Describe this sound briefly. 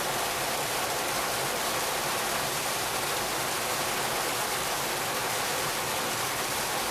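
Artificial waterfall: a narrow stream of water pouring from a ledge and splashing into a shallow pool, a steady, unbroken rush of water.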